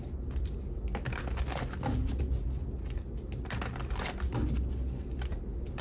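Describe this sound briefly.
A tarot deck shuffled and handled by hand: cards clicking and rustling against each other in irregular light taps, over a faint low hum.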